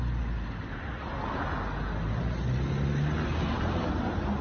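A motor vehicle's engine running close by in street traffic: a steady low hum whose pitch rises a little around the middle.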